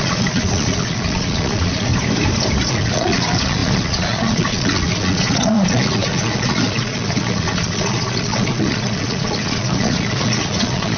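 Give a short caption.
Reef aquarium water circulating: a steady trickling, splashing wash of water with a low steady hum beneath.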